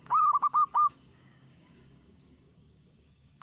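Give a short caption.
Local Javanese zebra dove (perkutut) singing: three phrases of rapid, clipped cooing notes, the first about nine notes long.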